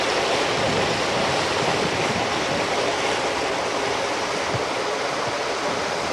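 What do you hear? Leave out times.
Rushing water of a river by a waterfall.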